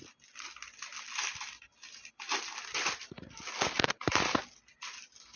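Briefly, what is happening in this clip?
Clear plastic garment packet crinkling and rustling as it is handled and opened, in irregular bursts.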